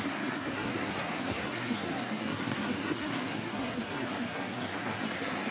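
Football stadium crowd noise: a steady, dense roar from the supporters in the stands.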